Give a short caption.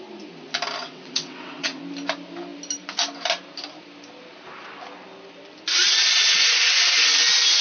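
Angle grinder with a yellow disc grinding small steel bracket pieces.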